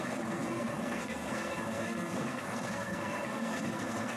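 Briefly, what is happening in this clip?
Powered rotary oil mill (ganiga) running steadily: the gear drive and shaft give a constant mechanical hum while the rotating bowl and pestle grind oilseed cake for oil.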